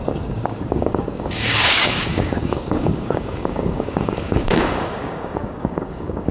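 Fireworks: a rocket goes up with a hiss that swells over about half a second, one and a half seconds in, and bursts with one sharp, loud bang about four and a half seconds in, over a steady crackle of many distant firecrackers.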